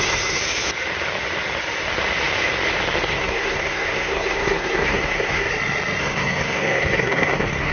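Angle grinder's abrasive disc grinding down a small metal ball seated in the back of a drill gear, making it smaller: a steady hissing grind with a faint high whine, stopping shortly before the end.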